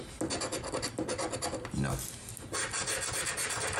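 A paper scratch-off lottery ticket being scratched with the edge of a large metal coin: quick rapid scraping strokes across the card's coating, with one short vocal sound about two seconds in.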